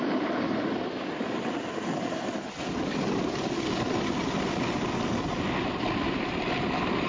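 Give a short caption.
Ski or snowboard edges scraping and carving across hard-packed groomed snow through a series of turns.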